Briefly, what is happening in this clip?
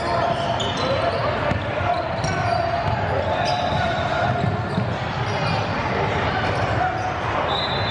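Basketballs bouncing on a hardwood gym floor against the continuous chatter of many voices in a large, echoing gymnasium.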